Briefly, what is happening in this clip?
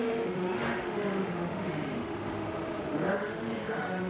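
A wheeled loader's engine running steadily as it pushes a wrecked demolition derby car, with people talking in the background.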